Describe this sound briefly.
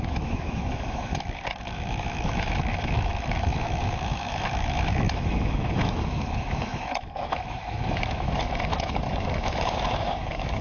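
Propain Tyee mountain bike descending a dirt downhill trail at speed: a steady rumble of knobby tyres on dirt and wind on the microphone, with sharp knocks and rattles as the bike hits bumps.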